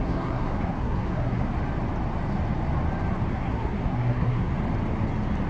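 Steady low outdoor background rumble, unchanging in level, with a faint hum near the middle.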